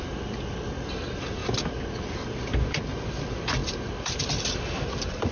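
Handling noise on a phone's microphone as it is swung around: about six sharp clicks and knocks at irregular times, the loudest about two and a half seconds in, over a steady low rumble.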